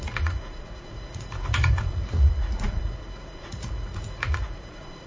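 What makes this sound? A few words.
computer keyboard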